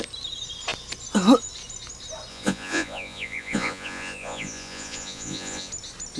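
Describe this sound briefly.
Birds chirping in the background: repeated high chirps and short trills.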